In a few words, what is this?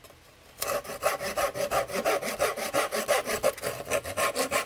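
hand saw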